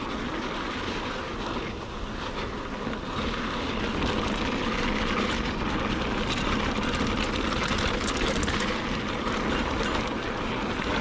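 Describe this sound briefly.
A mountain bike ridden over a dirt and sandy desert trail: a steady rush of wind on the microphone and tyres rolling on dirt, with frequent small knocks and rattles from the bike.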